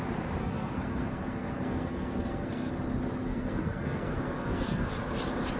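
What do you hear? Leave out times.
Engine of a GTM wood chipper running steadily at a constant pitch.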